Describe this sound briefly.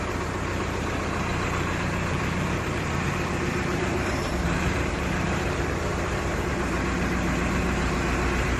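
Powertrac Euro 55 tractor's diesel engine running steadily as the tractor is driven slowly through shallow water.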